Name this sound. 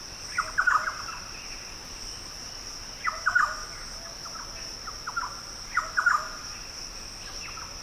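bird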